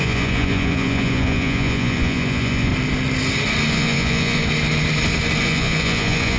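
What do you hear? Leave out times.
Mastercraft 190 ski boat's 300 hp MerCruiser V8 inboard running at high towing speed over the rush of its wake and spray.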